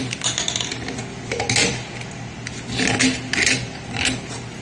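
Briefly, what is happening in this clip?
Utility knife blade scraping the freshly sawn end of a PVC pipe bend to deburr the cut edge.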